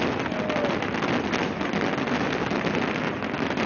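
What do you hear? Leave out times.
A large aerial fireworks display going off without pause: many overlapping crackles and bangs, with crowd voices underneath.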